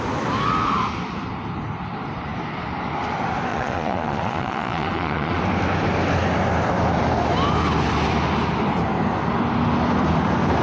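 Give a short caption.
Highway traffic passing close by.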